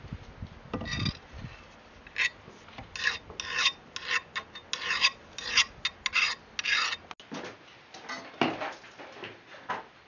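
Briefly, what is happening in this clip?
A hatchet's steel blade being sharpened by hand with a file.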